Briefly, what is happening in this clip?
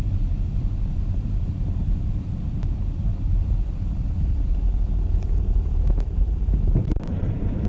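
Steady low rumble of a motorglider in operation, engine and airflow noise as heard on board.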